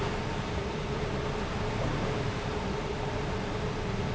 Široká, Vnitřní Město, Český Krumlov, Czechia - Krumlov Mill
Medieval mill on Vltava reiver in Český Krumlov, in 1930's used as hydro power plant. Recording of sound of water flowing through mill race and working turbine reportedly producing electricity for a hotel and bar located in premises of the mill.
Jihozápad, Česká republika, 19 August 2020, 22:19